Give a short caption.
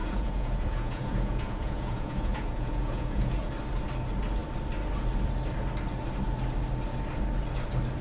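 Overhead line shafting and flat belts running over their pulleys: a steady low hum and a faint steady whine, with a scatter of light ticks.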